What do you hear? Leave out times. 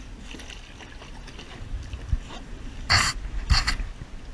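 Water splashing and sloshing at the side of a plastic kayak as a fluke (summer flounder) is let go over the side.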